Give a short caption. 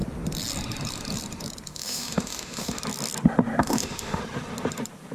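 Spinning reel being cranked to retrieve line, its gears and handle clicking, with sharp knocks from hands brushing the body-worn camera.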